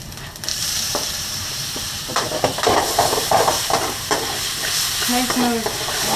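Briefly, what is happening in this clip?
Chopped onion with ginger-garlic frying in sunflower oil in a metal kadai, sizzling steadily, while a metal utensil knocks and scrapes against the pan as it is stirred.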